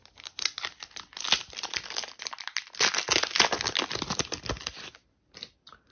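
Shiny Upper Deck hockey card pack wrapper being torn open and crinkled by hand: a dense crackling for about five seconds, with a short lull partway through. It stops suddenly, and one small click follows near the end.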